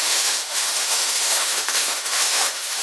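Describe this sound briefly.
Cellophane bag crinkling steadily as it is handled.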